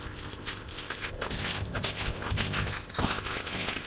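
Boots crunching and scraping on frost-covered lake ice as several people walk together, a dense stream of small crackles over a steady low rumble.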